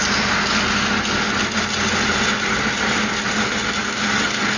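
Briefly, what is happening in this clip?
Electric arc welding: the steady crackle and sizzle of the arc as a bead is run on steel plate, with a steady hum underneath.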